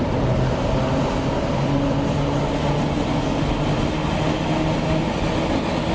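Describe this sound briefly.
Vintage trams rolling along street rails: a steady running rumble with a low hum, and light clicks of the wheels over the track in the later part.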